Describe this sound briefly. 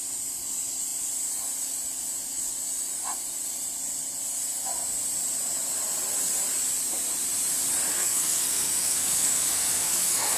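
Yard Force compact pressure washer spraying a high-pressure water jet.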